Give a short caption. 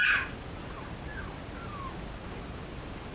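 13-day-old Labrador retriever puppies squeaking and whimpering: about a dozen short, high-pitched squeaks, some falling in pitch.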